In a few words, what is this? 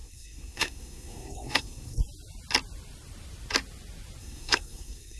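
clock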